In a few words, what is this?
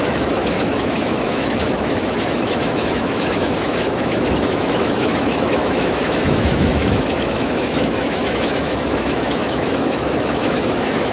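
rain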